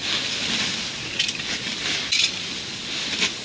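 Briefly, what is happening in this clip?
Soft rustling of clothing and crunching of snow-covered ice as a hand moves over it, with scattered small clicks.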